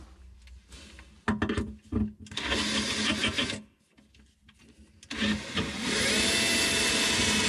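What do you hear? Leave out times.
Electric drill boring bolt holes through a stainless chain plate's holes into a sailboat's deck, running with a steady whine in long stretches and stopping briefly a few times.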